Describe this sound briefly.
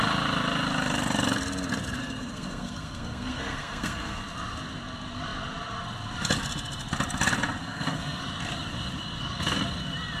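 Motorcycle engines running and revving in a street procession.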